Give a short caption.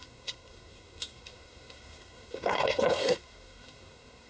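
Small fly-tying scissors and tools being handled at the vise.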